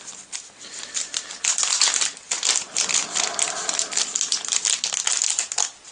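Irregular crinkling and rustling of packaging being handled as a replacement toy-car motor is taken out of its wrapping. It stops near the end.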